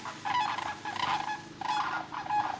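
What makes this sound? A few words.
crane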